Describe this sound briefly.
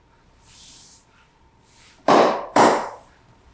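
Sharp hand slaps on a back during a massage.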